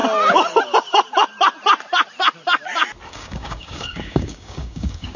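Laughter in quick repeated bursts, about four a second. After a cut about two and a half seconds in, a horse's hoofbeats sound on a dirt arena.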